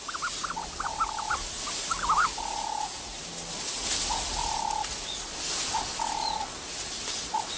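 Ostrich chicks peeping: quick runs of short high chirps mixed with brief steady whistled notes, repeating every second or so.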